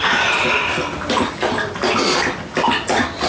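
A faint slurping sip of sangria from a small metal measuring cup, followed by a few soft clicks and knocks.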